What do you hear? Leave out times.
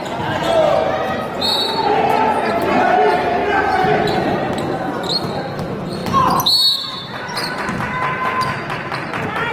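Basketball game in an indoor arena: a ball bouncing on the court amid voices calling out, echoing in the hall.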